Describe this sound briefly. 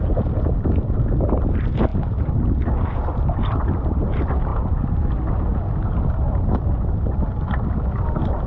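Wind buffeting the microphone over water rushing and splashing along a Fenn Elite S surfski's hull as it is paddled through chop, with scattered sharp splashes from the paddle strokes and spray.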